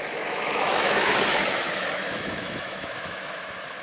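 A road vehicle passing close by: a rush of tyre and engine noise that swells over the first second and fades away over the next two.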